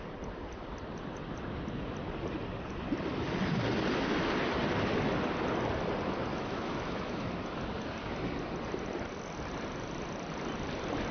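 Small sea waves washing in around the legs at the shoreline, the wash swelling about three and a half seconds in and again near the end. Over it, a faint fast ticking from a spinning reel being wound in.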